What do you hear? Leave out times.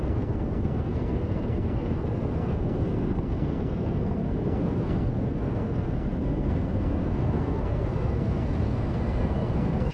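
Loud helicopter noise heard from inside the cabin with the door open.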